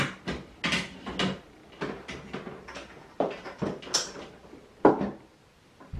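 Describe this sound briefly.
Handling noise from an aluminium snake rack being worked on: a run of irregular knocks, clicks and scrapes of metal shelving, with stretches of rustling as the heat panel and its plastic cover are handled.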